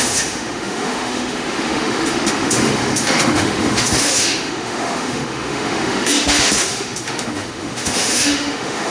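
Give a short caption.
PET bottle blow-moulding machine running.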